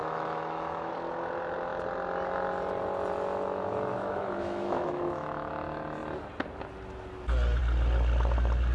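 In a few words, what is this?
car engine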